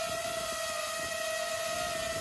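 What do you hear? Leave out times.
DJI FPV quadcopter drone hovering close by, its propellers giving a steady high whine over a rushing of prop wash.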